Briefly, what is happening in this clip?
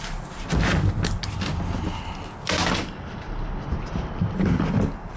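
Knocks, bumps and rustling of things being moved and handled while searching a workshop for electrical supplies.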